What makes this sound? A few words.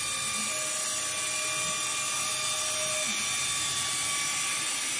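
laser engraver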